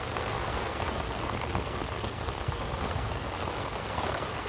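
Heavy rain falling steadily on a wet road and roadside trees, a dense, even hiss without let-up.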